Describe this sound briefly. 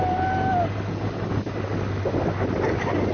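Polaris Ranger utility vehicle running as it drives, a steady low engine drone under rough wind and ground noise.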